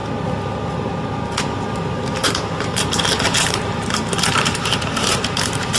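Cellophane wrapper crinkling as it is peeled off a playing-card tuck box: one sharp snap about a second in, then a run of quick crackles for about three and a half seconds.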